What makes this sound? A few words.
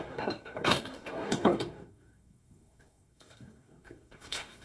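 tableware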